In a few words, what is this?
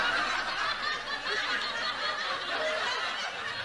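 laughter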